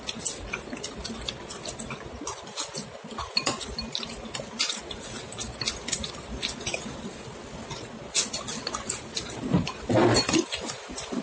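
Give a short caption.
A ceramic soup spoon and chopsticks clinking and scraping against a soup bowl in short, irregular taps.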